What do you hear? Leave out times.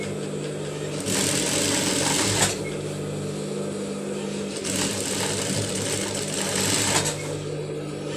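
Sewing machine stitching along a fabric seam in five short runs with brief pauses between them, its motor keeping up a steady low hum through the pauses.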